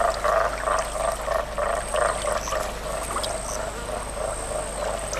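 Frogs croaking in a marsh chorus: a rapid run of short calls, about four a second, growing fainter about halfway through.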